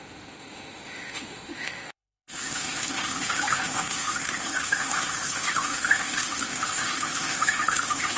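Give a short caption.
Many thin streams of water pouring from a perforated PVC pipe onto the surface of a small aquarium, a steady rain-like splashing fed by a submersible pump.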